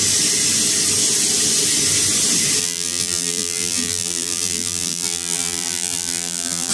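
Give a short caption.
PE flake pelletizing and extrusion line running.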